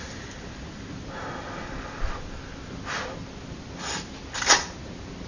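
A person slurping hot udon noodles from a bowl: four short airy sucks in the second half, the loudest about four and a half seconds in. A soft low knock comes a little over one and a half seconds in.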